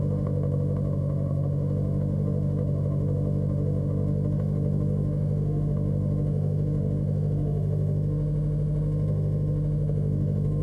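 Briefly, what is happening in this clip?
Subaru BRZ's flat-four engine idling steadily just after a cold start, loud at the tailpipes through a full 2.5-inch aftermarket exhaust: headers, downpipe, catless test pipe and cat-back.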